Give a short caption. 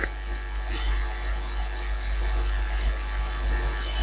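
Low steady electrical hum with a faint buzz, with a few faint short sounds over it.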